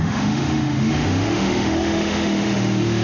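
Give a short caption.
Lifted Ford pickup's engine pulling hard through a mud pit.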